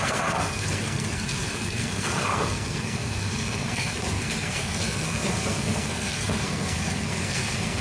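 Onion and mushrooms frying in butter and olive oil in a steel saucepan: a steady sizzle, with a spatula scraping and stirring the pan briefly just after the start and again about two and a half seconds in.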